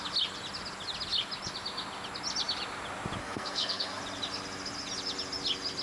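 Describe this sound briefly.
Small birds chirping and twittering in quick runs of high notes, over a faint steady hum.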